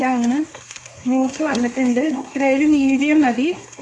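Onions and green chillies sizzling in oil as a spatula stirs them in a nonstick frying pan, under a woman's voice in phrases with short pauses.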